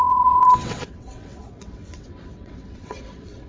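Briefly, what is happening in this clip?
Edited-in censor bleep: a loud, steady single-pitch beep tone of the kind played with television colour bars.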